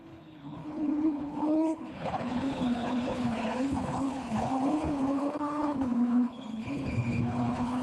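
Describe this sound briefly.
Škoda Fabia rally cars at full throttle, engines revving hard, with the pitch rising and dropping as they shift and brake. The sound changes abruptly a few times as the footage cuts from one car to the next.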